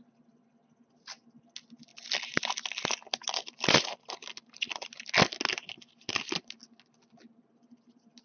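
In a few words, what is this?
foil wrapper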